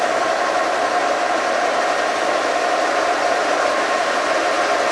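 Horizontal boring mill turning a boring bar at 335 rpm as its brazed carbide tool feeds through the welded bore of a connecting rod, cutting steadily. A steady, even machining noise with a mid-pitched hum in it, coming in abruptly at the start.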